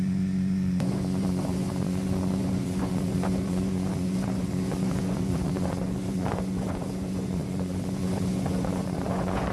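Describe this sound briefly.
Speedboat engine running at a steady, even pitch while underway.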